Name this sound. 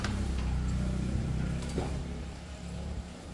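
vehicle engine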